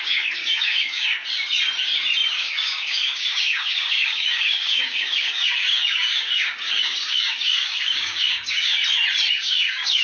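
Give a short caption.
Many birds chirping and chattering together in a dense, continuous flock chorus.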